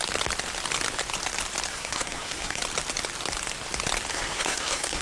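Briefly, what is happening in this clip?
Rain falling on the fabric of a Luxe Hexpeak tent, heard from inside.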